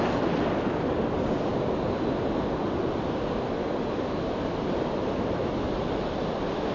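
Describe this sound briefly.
Ocean surf breaking and washing ashore.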